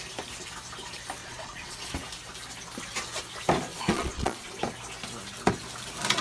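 Water sloshing in a plastic picnic cooler as it is grabbed and lifted, with a cluster of sharp knocks from the plastic being handled about halfway through, over a steady low hum.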